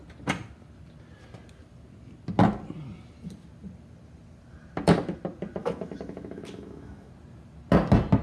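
Metal handling clicks and knocks as a torque wrench is taken off a torque tester's drive and handled. There are single sharp knocks about a half and two and a half seconds in, then a knock followed by a fast run of clicks that slows and fades over about two seconds, and a cluster of louder knocks near the end.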